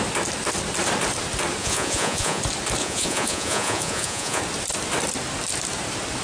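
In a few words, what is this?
paper handling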